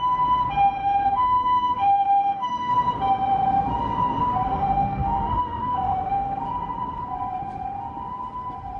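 Japanese ambulance's two-tone siren, the high and low notes alternating about every half second, with the low rumble of the vehicle underneath. The siren drops slightly in pitch about three and a half seconds in as the ambulance passes and fades a little toward the end.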